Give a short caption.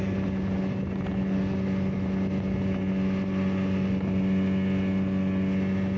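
Speedboat engine running at a steady cruising speed, an even drone over the rush of water along the hull.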